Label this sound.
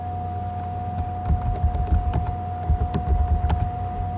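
computer keyboard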